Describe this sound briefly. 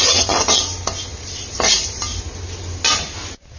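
Spatula stirring sesame seeds as they dry-roast in a metal wok, the seeds rustling, with several sharp scrapes of the spatula against the pan.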